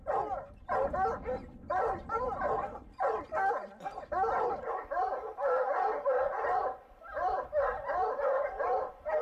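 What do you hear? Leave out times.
A pack of hunting hounds baying and barking without a break, many voices overlapping, at a mountain lion they have treed: the steady bay that tells the houndsmen the lion is up a tree.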